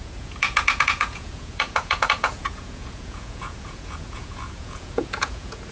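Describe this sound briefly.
Small parts being handled in a 3D-printed plastic case: two quick runs of rapid clicks early on.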